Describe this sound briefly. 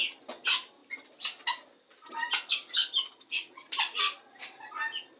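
A flock of helmeted guineafowl calling in a rapid, irregular string of short notes as they forage, with two longer calls.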